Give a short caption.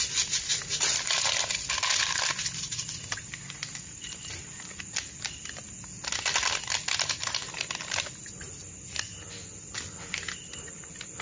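Crinkling of a plastic seasoning packet being handled and shaken while salt and powdered seasoning are sprinkled over raw catfish pieces.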